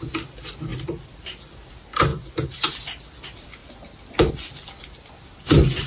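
Small metal clicks and ticks of a pick prying a snap ring out of a Shimano Front Freewheel System rear sprocket cluster, a handful of sharp ticks spaced irregularly, the loudest near the end.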